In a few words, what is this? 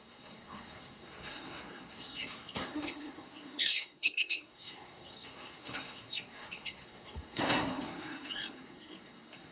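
parrot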